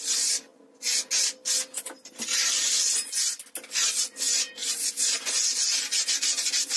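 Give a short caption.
Steel finishing trowel scraping over a fresh concrete slab in repeated hand strokes, smoothing the surface as the concrete stiffens.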